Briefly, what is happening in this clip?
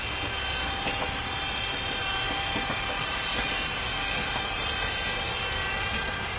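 Small electric motors whirring steadily: a low hum with several high, steady whines over a hiss, unchanging throughout.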